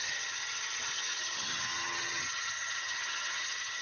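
Electric sheep shears running with a steady high-pitched buzz as they cut through the fleece. About two seconds in, the sheep gives one short, low bleat that drops in pitch at its end.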